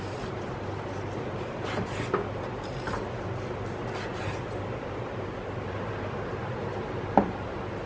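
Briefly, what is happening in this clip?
Kitchen knife slicing through roast beef on a wooden cutting board: rubbing, sawing strokes through the meat, with about half a dozen sharp knocks as the blade hits the board, over a steady low hum.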